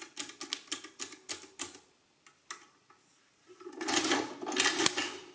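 A Portable Adding Machine (later the Corona Adding Machine), about a century old: a quick run of key clicks as a number is entered, then the hand lever is pulled. The lever pull gives a longer mechanical clatter of about a second and a half as the machine adds and prints, with two loud clacks about a second apart.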